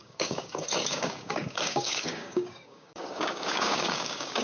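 Broken brick and concrete rubble from an old roof slab clattering and rattling down, with small clinks of fragments, then a denser rush of debris pouring down from about three seconds in.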